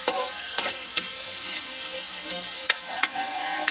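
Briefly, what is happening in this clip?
Diced onion and bell peppers sizzling in hot oil in a wok as they are stir-fried, with a metal spoon clinking and scraping against the pan several times.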